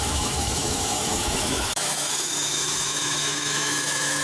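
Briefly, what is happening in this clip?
Belt grinder running, its abrasive belt grinding a steel knife blade: a steady motor hum under the rasp of the belt on steel.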